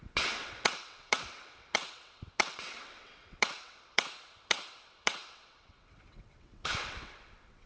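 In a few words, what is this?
gunfire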